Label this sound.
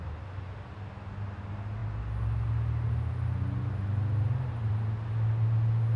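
motor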